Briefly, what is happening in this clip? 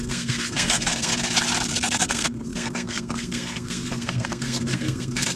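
A cloth rubbing and wiping over the wood of a turned cherry bowl, applying a coat of sanding sealer, in quick scratchy strokes that come in two stronger runs. A steady low hum runs underneath.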